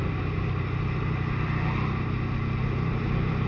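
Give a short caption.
TVS Apache RTR 180 motorcycle's single-cylinder four-stroke engine running steadily at road speed, heard from the moving bike with wind rushing over the camera microphone.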